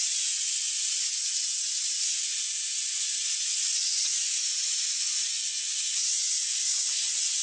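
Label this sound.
hiss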